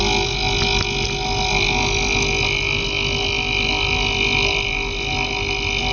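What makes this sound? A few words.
ultrasonic cleaner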